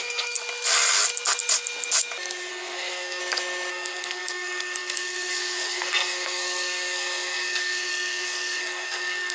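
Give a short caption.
Electric drill boring into a hardwood block, with loud bursts as the bit cuts.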